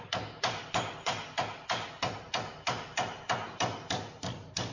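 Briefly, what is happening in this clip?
Hammer striking a zinc-coated sheet-metal patch panel held in a bench vise, shaping it into a repair patch.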